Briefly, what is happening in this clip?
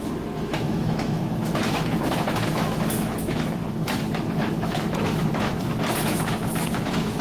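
Brown paper bag crinkling and rustling as a German Shepherd pushes its nose into it and pulls at it with its mouth, in repeated bursts of rustling.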